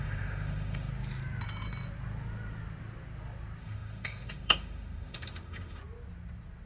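Combination wrenches clinking against each other and the nut of a new stabilizer link on the strut as it is being fitted: a few scattered metallic clicks, the sharpest and loudest about four and a half seconds in, over a steady low rumble.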